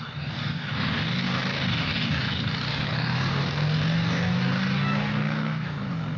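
A vehicle engine running steadily under a steady hiss, its pitch rising a little about a second in and easing back down near the end.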